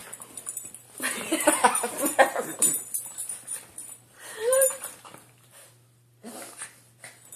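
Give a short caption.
A dog whimpering in short bursts.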